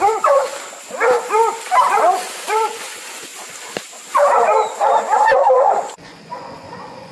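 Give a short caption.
Bear-hunting hounds baying in repeated bursts of short barks that rise and fall in pitch.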